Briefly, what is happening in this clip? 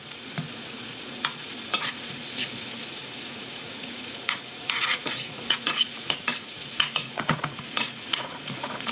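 Potato and carrot sticks sizzling in butter in a nonstick frying pan, with a steady frying hiss and a plastic spoon stirring, clicking and scraping against the pan many times.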